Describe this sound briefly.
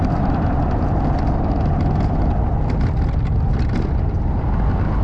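A vehicle engine under way on a rough dirt track. It gives a steady drone whose pitch drifts up and down with speed, over a low rumble, with scattered knocks and clicks from the bumpy ground.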